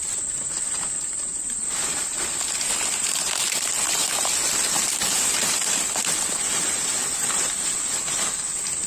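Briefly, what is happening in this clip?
Steady high-pitched insect drone.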